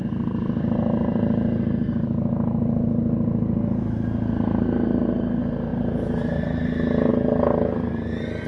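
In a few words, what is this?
vehicle engine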